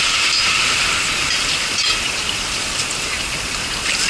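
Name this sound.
surf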